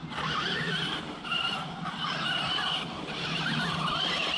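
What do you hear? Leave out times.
Traxxas Slash 4x4 RC truck driving on a dirt track: its electric motor and gears whine, rising and falling in pitch with the throttle, with many sharp knocks from the tyres and chassis on the dirt.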